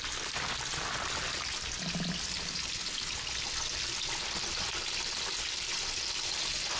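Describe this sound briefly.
Floured alligator meat deep-frying in hot oil in a cast-iron skillet.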